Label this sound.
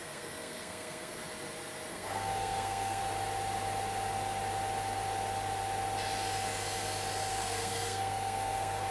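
disc sander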